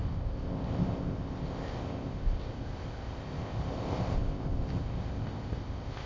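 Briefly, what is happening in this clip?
Wind buffeting the microphone in gusts.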